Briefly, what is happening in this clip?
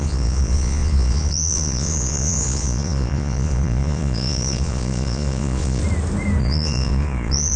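Small birds chirping.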